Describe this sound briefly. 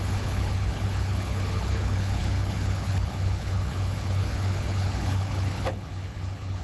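Komatsu hydraulic excavator's diesel engine running steadily with a strong low hum while the boom moves.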